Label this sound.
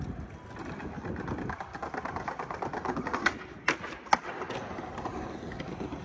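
skatepark riding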